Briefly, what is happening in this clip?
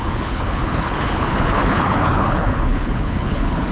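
Road traffic: several cars pass one after another, each swelling and fading, over a steady low rumble.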